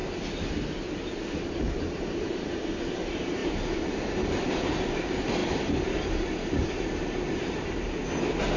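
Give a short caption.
New York City subway 6 train running at speed, heard from aboard: a steady rumble of wheels on rail, with clacking over rail joints.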